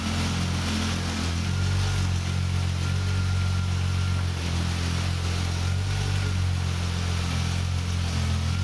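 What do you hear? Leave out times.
Car engine idling steadily, with a faint high whine that comes and goes.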